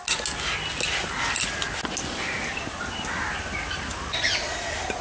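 Outdoor ambience: a steady low hiss with a few sharp clicks, and birds, crows among them, calling in the background.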